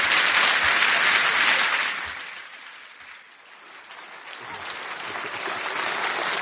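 Audience applauding. The clapping fades about halfway through, then swells back up.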